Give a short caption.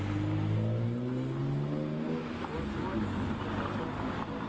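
BMW E46 M3's straight-six engine accelerating away.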